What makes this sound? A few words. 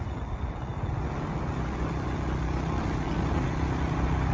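motorcycle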